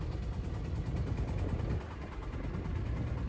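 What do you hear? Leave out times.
A fishing boat's motor running steadily while under way, with a constant low rumble. Wind and water rushing past the hull form a noisy hiss over it.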